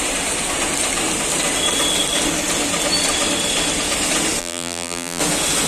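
Heavy rain falling, a steady even hiss, with a couple of faint brief high chirps over it.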